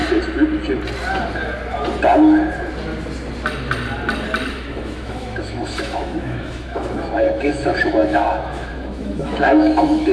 Altstadt-Nord, Köln, Deutschland - Cologne, Museum Ludwig, machines by Andreas Fischer
Inside the museum in the basement area - during an exhibition of sound machines by artist Andreas Fischer.Here a bird house with a metal spiral and a small stick. In the backgound the sound of other machines and visitors.
soundmap nrw - social ambiences, topographic field recordings and art places